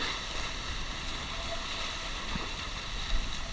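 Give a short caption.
Sea waves breaking and washing against shoreline rocks, rising and falling unevenly, with wind rumbling on the microphone.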